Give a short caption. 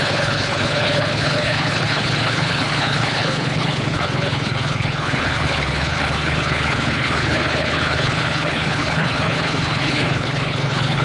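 Mitsubishi Fuso 220 PS self-loader truck's diesel engine running steadily as the truck drives slowly past, hauling an excavator.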